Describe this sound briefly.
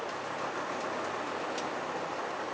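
Vintage bus on the move, heard from inside the passenger saloon: steady engine running and road noise, growing slightly louder as it goes.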